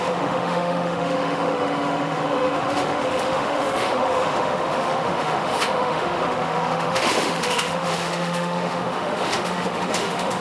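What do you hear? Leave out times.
Škoda 15TrM trolleybus under way, heard from inside the driver's cab.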